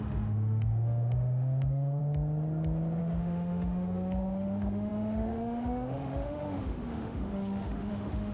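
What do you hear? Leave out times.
Toyota Supra's turbocharged 2JZ-GE inline-six accelerating.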